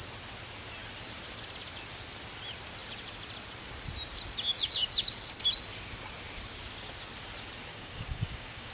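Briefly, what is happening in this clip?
Insects keeping up a steady high-pitched trilling chorus.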